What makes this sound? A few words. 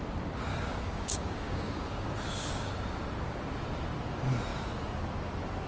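breathing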